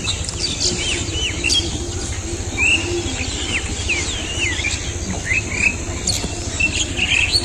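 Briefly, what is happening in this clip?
Birds chirping and calling.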